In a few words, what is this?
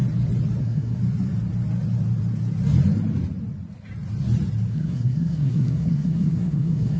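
truck engine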